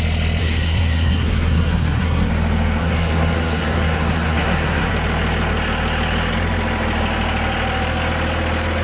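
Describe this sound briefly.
Dual-rear-wheel pickup truck's engine idling steadily.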